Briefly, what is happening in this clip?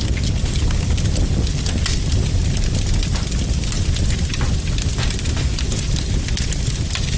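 Wood fire in a fireplace crackling.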